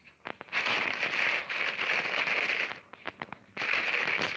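Crinkly plastic bag of cat treats being shaken and handled: two spells of crackling rustle with small clicks, a long one about a second in and a shorter one near the end.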